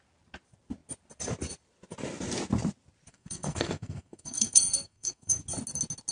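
A small dog and a grey squirrel scrambling and scuffling around a rug under a table, in irregular bursts of patter and scrabbling, with a high jingling in the middle of it, about four and a half seconds in.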